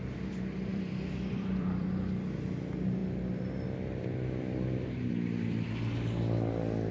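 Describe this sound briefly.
A motor vehicle engine running nearby.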